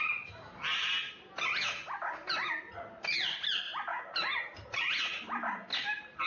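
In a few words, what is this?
parrot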